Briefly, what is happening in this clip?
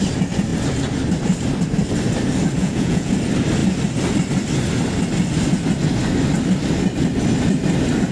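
Freight train of open-top gondola wagons rolling past: a steady rumble and clatter of wheels on the rails.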